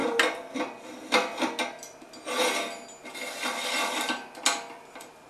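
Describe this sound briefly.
Metal clinking and scraping as a threaded steel retaining ring is fitted and screwed onto an electric meat grinder's head, holding the freshly fitted small grinding plate.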